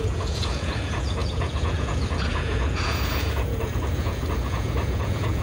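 Komondor panting softly and quickly, a faint, even breath rhythm of several breaths a second.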